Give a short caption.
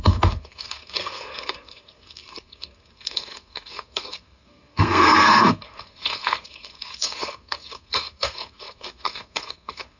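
Borax slime being kneaded, stretched and pulled apart by hand, giving sticky crackling, popping and tearing sounds.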